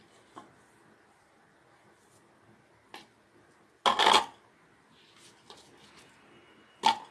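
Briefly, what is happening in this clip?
Kitchen knife cutting red onions into large pieces on a plastic cutting board: irregular cuts and taps on the board.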